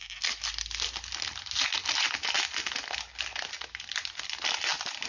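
Foil wrapper of a Pokémon card booster pack crinkling and tearing as it is ripped open by hand, a dense run of irregular crackles.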